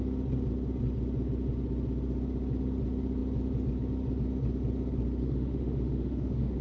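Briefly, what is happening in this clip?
Exhaust of a 1992 Rover Mini 1000's A-series engine, fitted with a long-centre-branch manifold, a 45 mm catless pipe and a large-bore Peco single-box silencer. It idles steadily.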